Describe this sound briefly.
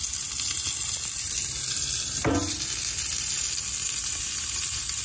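Charcoal fire in a cast iron grill sizzling steadily.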